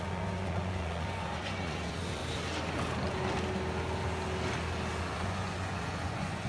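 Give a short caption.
Bobcat T190 compact track loader's diesel engine running steadily as the machine drives on its rubber tracks.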